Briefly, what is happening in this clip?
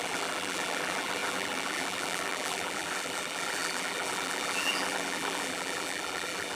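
Intermodal freight train of container and tank-container wagons rolling past at speed.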